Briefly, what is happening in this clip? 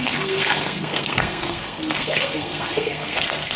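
Water trickling and splashing steadily into a pond, with many small ticks and splashes over the running water.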